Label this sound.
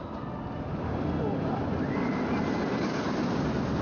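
roller coaster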